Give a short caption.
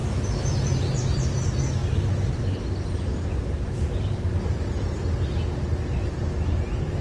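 Car rolling slowly along a gravel road: a steady low rumble of engine and tyres.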